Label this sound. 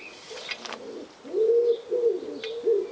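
pigeon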